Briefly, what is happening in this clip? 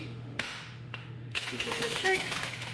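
Teal plastic BlenderBottle shaker holding a pre-workout drink: a few clicks as the bottle and lid are handled.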